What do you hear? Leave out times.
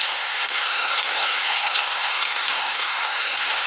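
Metal wire spirals being threaded together by hand into a chain-link mesh, clicking, ticking and scraping against each other and against a plywood bench. The clicks are light and irregular, with a few sharper ones.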